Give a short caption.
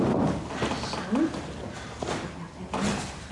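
A run of knocks and clatter as things are rummaged out of a shopping trolley and cardboard placards are handled, with a voice now and then.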